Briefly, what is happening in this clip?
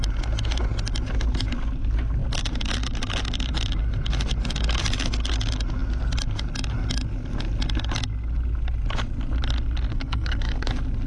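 Mountain bike riding down a rough dirt singletrack, heard from a bike-mounted action camera: a steady low rumble from the tyres on the ground, with constant rattling and knocking from the bike as it goes over the bumps.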